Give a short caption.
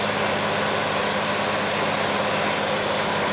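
Borewell drilling rig running steadily: its diesel engine drones under a loud, steady rush of compressed air and water blowing out of a bore that has struck water.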